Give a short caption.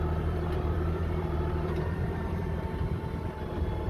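Bulldozer engine running steadily with a deep, even hum.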